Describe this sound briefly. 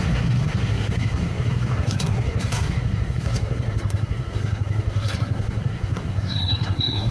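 A steady low rumble, with a few light clicks of a long-handled wire strainer basket knocking against a large aluminium pot of boiling broth as noodles and bean sprouts are blanched.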